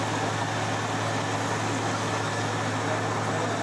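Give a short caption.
Heavy diesel engine of a water-well drilling rig running steadily at constant speed: a deep, even hum under a wide noisy hiss that does not change.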